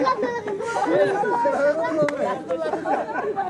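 Many children's and onlookers' voices chattering and calling out over one another, with a brief sharp click about two seconds in.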